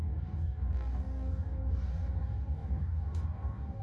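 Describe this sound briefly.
Steady low rumble of a Newag Dragon locomotive running along the track, heard from inside its cab, with faint whining tones that rise and fade.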